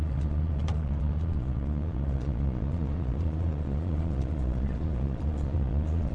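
DAF XF 530 truck's straight-six diesel running steadily under load, heard from inside the cab while descending a steep mountain grade in eighth gear. A single light click comes about half a second in.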